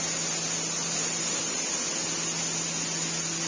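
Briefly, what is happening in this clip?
Seed-processing machinery, a bucket elevator and a gravity separator, running steadily. It makes a loud, even hum with a low drone and a high hiss.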